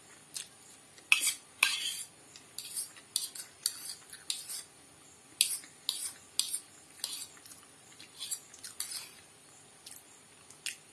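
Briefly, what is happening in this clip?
A metal fork clinking and scraping against a ceramic plate of noodles, in short, irregular taps with pauses between.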